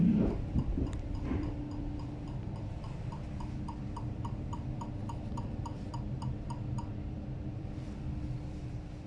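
Door push button of an ET 474 Plus S-Bahn train giving its acoustic locator signal: a regular ticking at about five clicks a second, like the ticking at traffic-light crossings for visually impaired people. It starts faintly, grows stronger and stops abruptly about seven seconds in. A steady train hum runs under it, and there is a short, louder rising sound right at the start.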